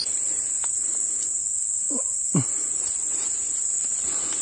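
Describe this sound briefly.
Steady high-pitched insect drone in forest undergrowth.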